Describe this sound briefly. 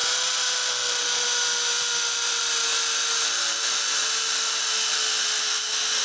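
Corded 3/8-inch hammer drill boring into a concrete slab to make an anchor hole.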